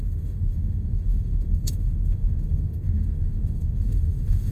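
Car cabin noise while driving: a steady low rumble of tyres and engine, with one brief click about two seconds in.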